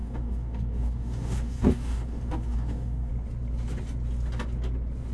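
Steady low hum with a few light clicks and taps, the sharpest one about two seconds in.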